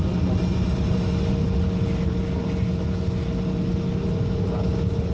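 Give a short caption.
Cabin noise of an Embraer 175 rolling along the runway and taxiway after touchdown: the General Electric CF34-8E turbofans run with a steady hum over the rumble of the wheels on the pavement.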